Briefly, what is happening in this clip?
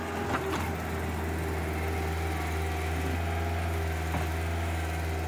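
Bobcat S450 skid-steer loader's diesel engine running steadily with a deep hum while the loader works.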